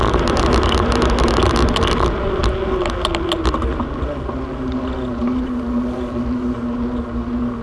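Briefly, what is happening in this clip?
Bicycle rolling fast on a paved trail.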